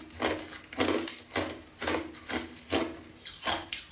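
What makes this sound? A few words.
ice chewing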